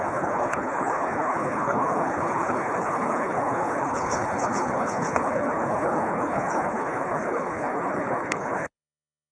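Steady rushing of flowing river water, with small birds chirping high over it, a quick run of short notes about halfway through. The sound cuts off suddenly about eight and a half seconds in.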